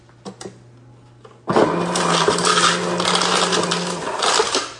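A small electric motor appliance runs with a loud whirring hum for about three seconds, starting about one and a half seconds in and cutting out near the end. A few faint clicks come before it.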